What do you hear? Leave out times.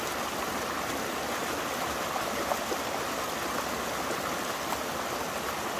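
Small mountain creek running over a rocky cascade: a steady rush of water.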